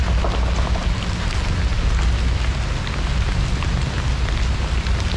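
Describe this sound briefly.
Freezing rain falling, a steady patter with many scattered small ticks of drops, over a low steady rumble.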